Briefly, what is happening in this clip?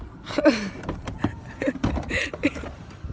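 A car's door locks and door being worked, a run of sharp clicks and knocks, with a few short vocal sounds between them.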